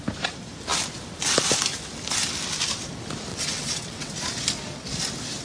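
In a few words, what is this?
footsteps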